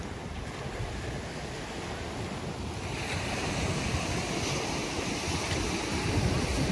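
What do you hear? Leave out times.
Small waves breaking and washing up a pebble beach in a steady surf wash.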